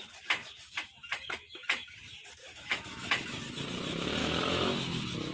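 Cassava being grated by hand on a flat grater: short scraping strokes at irregular intervals, roughly one or two a second. In the second half a louder steady rushing noise with a low rumble swells and then fades.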